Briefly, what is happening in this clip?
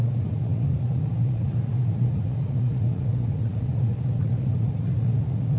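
A steady low hum from a running machine, holding one pitch without change.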